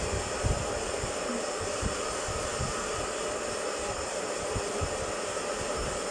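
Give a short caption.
Handheld hair dryer running steadily as it dries a wet Chihuahua puppy's coat.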